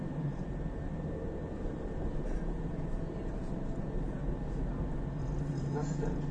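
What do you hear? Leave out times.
Interior noise of an Isuzu Novociti Life city bus driving: engine and drivetrain running.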